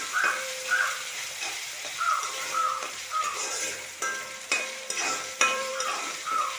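Chopped ginger, green chillies and curry leaves frying in hot oil in a metal pan with a steady sizzle, while a steel spoon stirs and scrapes around the pan with repeated strokes and a few sharp clinks against the metal. The mixture is being sautéed until it turns red.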